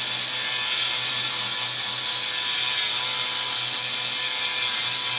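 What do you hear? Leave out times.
Angle grinder with a diamond blade cutting steadily through a granite countertop to open the hole for a sink, with a shop vacuum running at the cut to draw off the stone dust.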